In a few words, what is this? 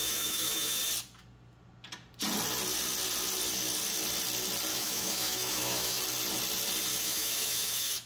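cordless ratchet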